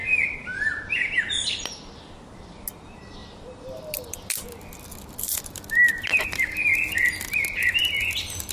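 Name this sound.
bird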